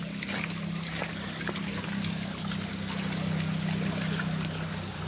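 Water trickling and splashing over a rock waterfall into a pond, with a steady low hum underneath.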